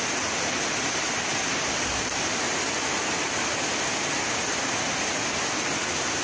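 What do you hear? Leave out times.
Heavy rain falling: a steady, even hiss that holds the same level throughout.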